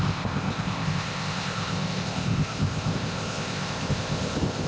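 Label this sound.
truck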